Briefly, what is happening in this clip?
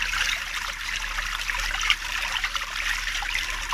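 Water running steadily, like a small stream or brook.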